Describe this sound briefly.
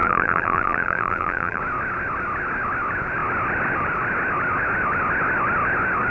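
MFSK digital-mode data signal from a shortwave broadcast, received on an AM communications receiver over a bed of static hiss. It opens with the warbling tones of MFSK64 text.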